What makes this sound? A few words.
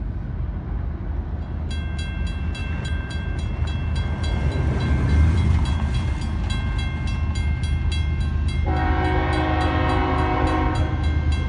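train horn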